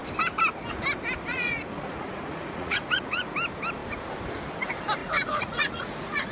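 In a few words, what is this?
dog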